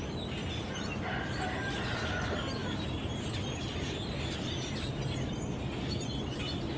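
Outdoor backyard ambience: a steady background hiss with birds chirping now and then, a short run of chirps about one and a half seconds in.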